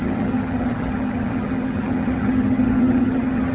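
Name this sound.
elevator motor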